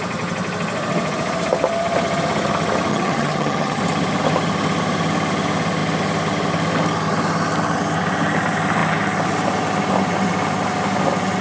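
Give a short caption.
Motor vehicle engine running steadily at low speed, a constant hum.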